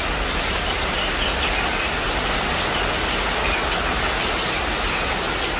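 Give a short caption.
Steady rain falling on palm fronds and leafy trees, a constant hiss with scattered sharper ticks of individual drops.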